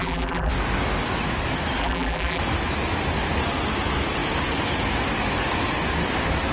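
Steady outdoor background noise: an even hiss with a low rumble, no distinct events.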